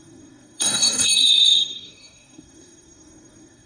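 A bell rings loudly for about a second, then rings briefly down, signalling the end of a wrestling bout.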